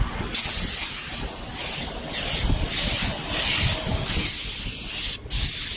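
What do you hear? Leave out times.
Airless paint spray gun hissing as it sprays undercoat primer onto corrugated steel roofing.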